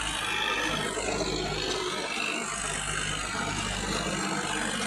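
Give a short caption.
Tractor's diesel engine running steadily under load, with a constant rattle.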